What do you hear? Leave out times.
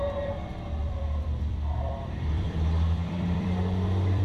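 Bomber-class race car's engine heard from inside its stripped cabin, running loud and steady on the track.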